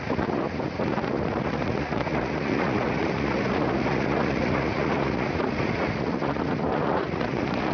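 Strong wind buffeting the microphone in a steady rumbling roar, over the wash of a choppy sea.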